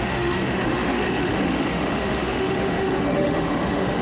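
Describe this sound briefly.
Metro-North commuter train running close by.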